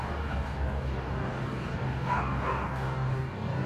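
A dog yapping: two quick high yaps just past two seconds in and another near the end, over the steady background noise of a crowded hall.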